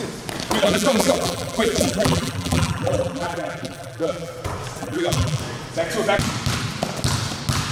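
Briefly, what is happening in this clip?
Basketball bouncing on a gym floor.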